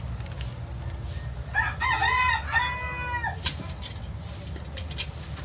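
A rooster crows once, about two seconds in, for under two seconds, over a steady low hum.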